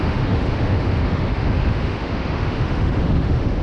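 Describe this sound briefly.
Steady wash of shallow breaking surf, with wind rumbling on the microphone.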